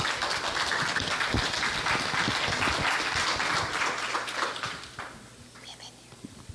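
Audience applauding, a dense patter of many hands clapping that dies away about four and a half seconds in.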